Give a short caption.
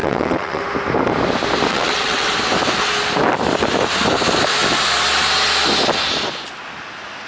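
Large off-road dump truck loaded with debris driving past, its diesel engine running with a steady hum under clanking and knocking from the load and body.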